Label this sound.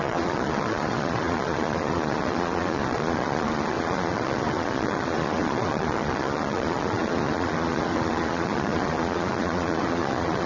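river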